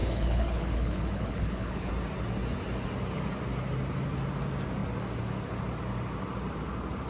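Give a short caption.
Flatbed tow truck's engine running steadily.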